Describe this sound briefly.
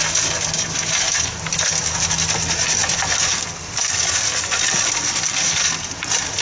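Peat moss being shaken through a metal trapper's sifter with a wire-mesh screen to bury a bedded trap: a steady hissing rustle of falling material, with a few sharp ticks.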